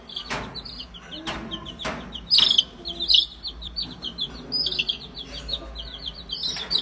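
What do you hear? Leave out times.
Baby chicks peeping.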